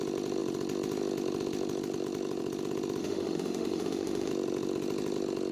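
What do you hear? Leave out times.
Farmertec Holzfforma G660 two-stroke chainsaw with a 36-inch bar, running steadily.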